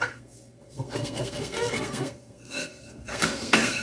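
Wire whisk stirring flour into thick batter in a mixing bowl: uneven scraping and rubbing strokes, with a couple of sharp clicks near the end as the whisk knocks the bowl.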